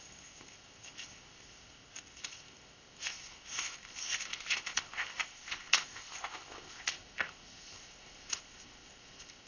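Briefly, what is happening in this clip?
Pages of a glossy printed comic book being turned by hand.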